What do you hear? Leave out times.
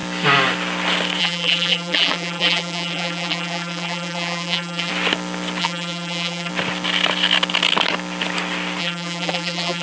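Scissors cutting a sheet of paper.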